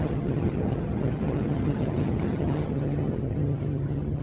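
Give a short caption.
Budd R32 subway train running past on steel bridge tracks: a loud, steady noise of wheels on the rails with a few clicks.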